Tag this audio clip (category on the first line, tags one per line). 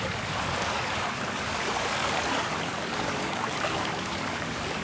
Soundscapes > Nature
ambiance
ambient
beach
coast
field-recording
nature
ocean
pier
sea
sea-shore
seaside
shore
soundscape
surf
water
wave
waves